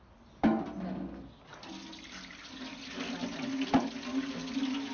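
Water running and pouring into a basin, a steady rush that starts about one and a half seconds in, after a sharp knock about half a second in.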